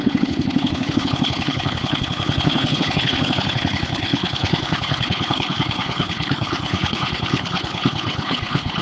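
Small engine of a 1958 Porter Cable garden tractor running steadily at idle, with an even firing beat.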